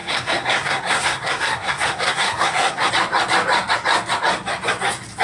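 Pencil shading on drawing paper: quick, even rubbing strokes, about five a second, laid over and over to build up the tone, with a short pause near the end.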